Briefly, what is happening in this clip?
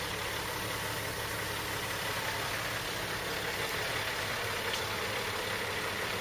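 Diesel engine of a milk tanker truck running steadily while the truck is moved over slowly.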